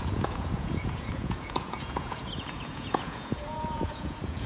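Irregular sharp knocks of racket hits during a doubles rally, with short rising squeaks of court shoes on the floor.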